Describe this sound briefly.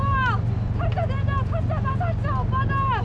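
Short, high-pitched excited cries and exclamations from the people landing a large rock bream, over a steady low hum.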